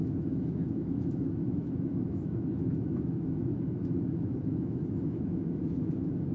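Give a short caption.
Steady low rumble of engine and airflow noise inside the cabin of a Boeing 737-700 airliner with CFM56-7B engines, heard from a window seat over the wing during the descent.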